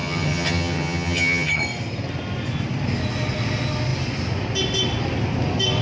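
A few sharp metallic clinks of metal tools or parts knocking together, two of them ringing briefly about one and a half seconds in and a small cluster near the end, over a steady low background rumble.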